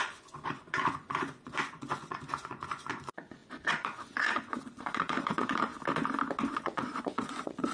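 Plastic furniture leg being screwed on by hand against a wooden sofa frame: a run of irregular scratchy clicks and rasps as the leg is turned, busier in the second half.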